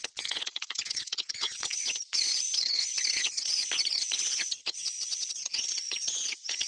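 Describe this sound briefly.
Recorded swiftlet calls played back as a bird-house lure track: a dense, rapid chatter of clicks with repeated short high chirps. It is a 'tarik' lure call mixed with 'inap' roosting calls, played to draw edible-nest swiftlets into a nesting house and keep them there.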